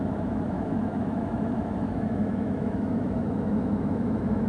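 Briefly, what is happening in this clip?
Diamond DA40 light aircraft's engine and propeller droning steadily in flight, heard from inside the cockpit.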